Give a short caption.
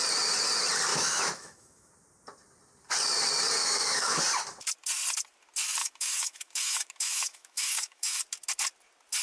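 Hart 20-volt brushless drill boring 7/8-inch holes through a 2x4 with a spade bit.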